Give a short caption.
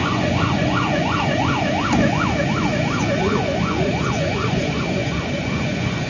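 Vehicle siren in a fast yelp.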